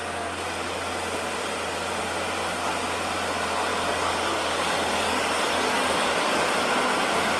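Hino 500 truck's diesel engine running as it approaches and rounds the bend, a steady low drone with road noise that grows gradually louder.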